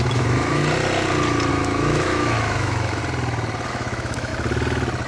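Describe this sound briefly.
Yamaha Serow single-cylinder four-stroke trail bike being ridden.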